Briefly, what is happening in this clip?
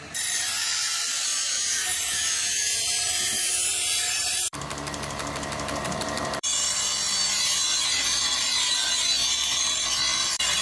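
Power tool working on the sword, most likely grinding.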